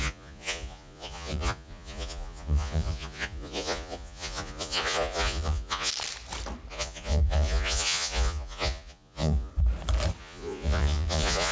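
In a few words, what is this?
slime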